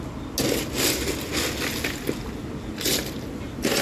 Sound effects > Objects / House appliances
OBJMisc-Samsung Galaxy Smartphone, CU Metal Scooper, Scooping Ice Nicholas Judy TDC
A metal scooper scooping some ice.